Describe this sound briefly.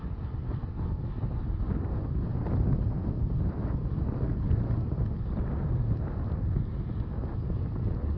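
Wind buffeting the microphone of a GoPro Hero 6 Black on a moving mountain bike, a steady rush with a deep rumble underneath.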